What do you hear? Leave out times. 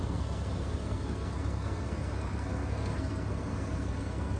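Diesel engines of a Komatsu PC210 crawler excavator and a bulldozer running steadily, with a few short sharp knocks now and then.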